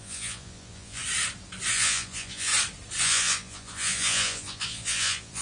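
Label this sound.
razor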